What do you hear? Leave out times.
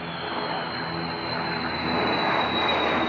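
Cessna Citation Excel's twin Pratt & Whitney Canada PW545A turbofans at takeoff power as the business jet lifts off and climbs past.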